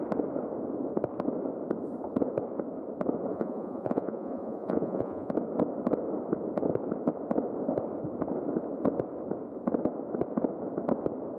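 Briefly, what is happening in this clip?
Many fireworks and firecrackers going off at once: a continuous wash of overlapping bangs and crackles, with frequent sharper pops standing out throughout.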